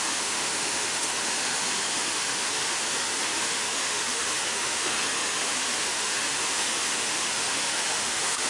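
Steady rush of a small river waterfall, an even hiss of falling and flowing water.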